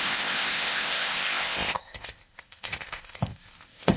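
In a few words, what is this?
power tool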